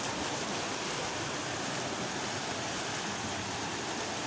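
Waterfall pouring into a rocky plunge pool, a steady, unbroken rush of falling water.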